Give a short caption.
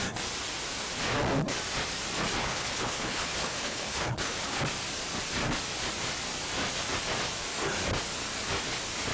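Loud, steady hiss of static noise filling the audio track.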